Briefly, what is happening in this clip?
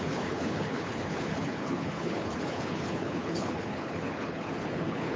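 Freight train of autorack cars rolling past at close range: the steady, loud noise of steel wheels running on the rails.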